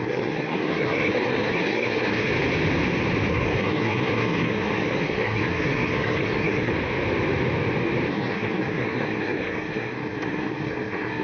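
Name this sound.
jet engine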